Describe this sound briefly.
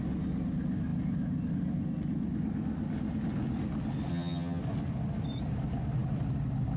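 A car engine idling steadily with an even, lumpy pulse.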